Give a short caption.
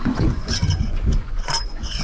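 A German shorthaired pointer whining in high-pitched bursts.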